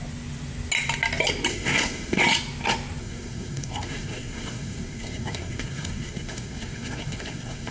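A quick series of sharp clinks and knocks of a utensil and glass against a small glass jar of tomato purée, followed by fainter small ticks.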